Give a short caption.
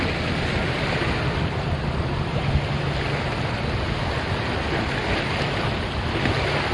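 Small sea waves washing in over rocks and sand at the water's edge in a steady wash, with wind on the microphone and a steady low hum underneath.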